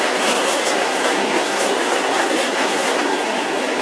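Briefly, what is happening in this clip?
Intermodal freight train's container wagons passing close, a steady rush of wheel and rail noise with repeated sharp clicks of wheels going over the track.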